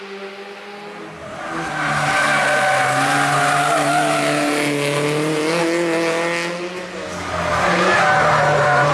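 Peugeot 106 hillclimb race car's engine running at high revs as it climbs, the revs rising and dipping. It is quieter at first, then much louder from about one and a half seconds in, dips briefly and comes back louder again near the end as the car comes close.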